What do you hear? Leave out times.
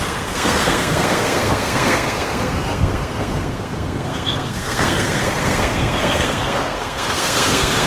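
Strong wind buffeting the microphone beside choppy water: a loud rushing noise that swells and drops in gusts.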